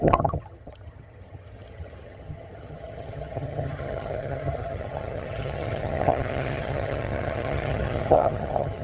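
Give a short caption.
Small sea waves sloshing and splashing against a phone held at the water's surface.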